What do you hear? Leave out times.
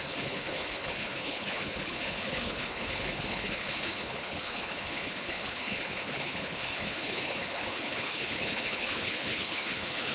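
Steady rushing, hissing machine noise from the running Busellato Supereasy CNC router.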